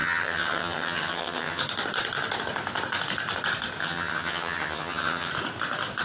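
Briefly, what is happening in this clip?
Tabby kitten crunching dry kibble from a plastic bowl.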